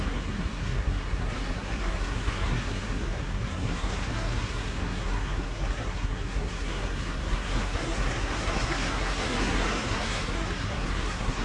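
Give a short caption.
Steady wash of sea water against breakwater rocks, with wind rumbling on the microphone.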